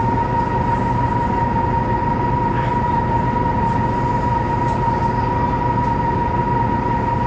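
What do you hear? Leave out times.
The Detroit Diesel Series 50G natural-gas engine of a 2004 Orion VII CNG transit bus, running steadily with a constant whine over its rumble.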